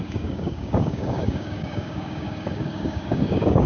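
Motorcycle on the move: a steady low rumble of engine and road noise, with a few brief louder gusts.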